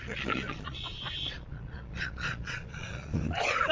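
A man laughing heartily, a run of short breathy bursts of laughter, over a steady low hum.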